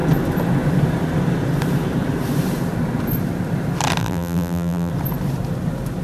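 Car cabin noise while driving slowly: a steady low hum of engine and tyres. There is one short click about four seconds in.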